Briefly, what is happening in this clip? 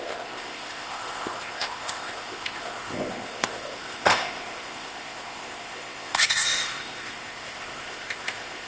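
Motorcycle assembly-line work: metal tools clinking on the rear axle and chain adjuster, with several short, sharp hissing bursts of air tools against a steady workshop hiss.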